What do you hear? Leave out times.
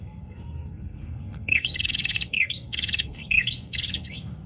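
Female prenjak calling.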